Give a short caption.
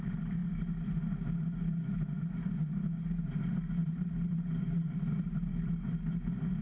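Super DN ice boat's runners running over hard lake ice at speed, the rumble carried through the hull as a loud, steady hum with a strong low note.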